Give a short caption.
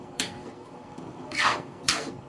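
A metal spatula scrapes and knocks against a metal wok while stirring a thick stew.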